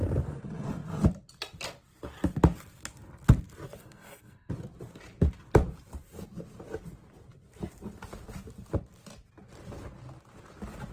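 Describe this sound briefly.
Rustling, crinkling and tearing, as of paper or plastic being handled, with scattered sharp clicks and knocks.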